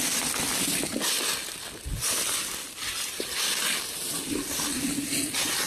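Footsteps rustling and crunching through dry fallen leaves and withered grass, in several irregular bursts.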